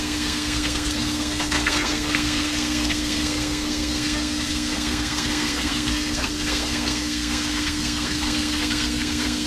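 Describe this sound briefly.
Tap water poured from a 5-gallon bucket, splashing and gurgling into a part-filled aquarium, over a steady low hum.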